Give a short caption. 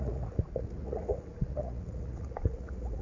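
Muffled underwater noise through a submerged GoPro Hero 5 Black: a steady low wash of water, with many scattered clicks and crackles throughout.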